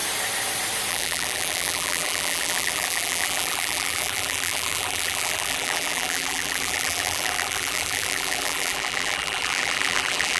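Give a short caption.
Sawmill machinery running steadily.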